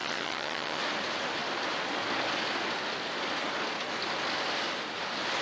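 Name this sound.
rain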